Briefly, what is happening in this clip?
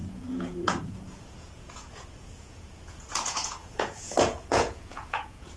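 A smartphone's cardboard retail box and its inner packaging being handled and opened: soft scrapes and rustles.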